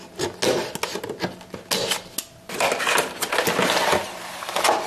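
Cardboard toy box being opened by hand: the tape seal on the end flap slit and the flap pulled open, then the clear plastic tray slid out. Several sharp clicks and crackles of card and plastic, with a stretch of scraping in the middle.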